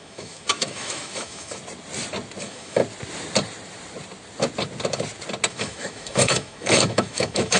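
Handling noise in a van cab: irregular clicks, taps and rustles from a hand working around the steering column and ignition key, loudest about six and a half to seven seconds in. No engine is running.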